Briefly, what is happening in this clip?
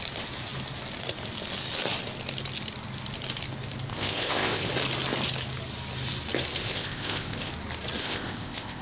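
Massage: hands rubbing and kneading over skin and clothing, with uneven rustling and crinkling swells and a few small clicks.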